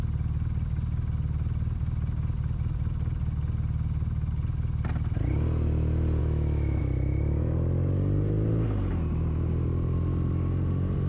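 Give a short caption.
2014 BMW R nineT's air/oil-cooled boxer twin running steadily at low revs.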